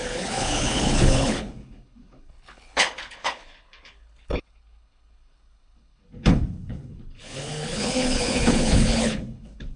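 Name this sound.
cordless drill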